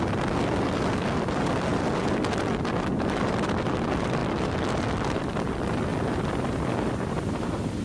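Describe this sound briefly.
Rough surf washing and churning in the shallows, a steady rushing noise, with wind buffeting the microphone.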